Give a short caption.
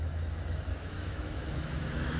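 Road vehicle noise: a steady low rumble with a hiss of tyres and wind.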